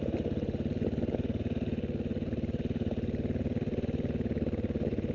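Off-road motorcycle engine running at a steady, low throttle with no revving.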